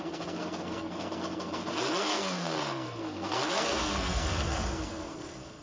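Car engine held at steady high revs, then its pitch sweeping down and back up in overlapping glides from about one and a half seconds in before it steadies again.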